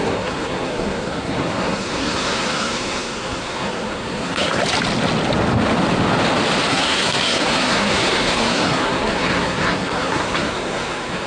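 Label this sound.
ocean waves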